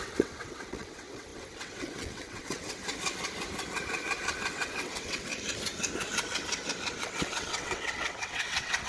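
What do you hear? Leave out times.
Express train coach gathering speed: wheels clattering over rail joints and points.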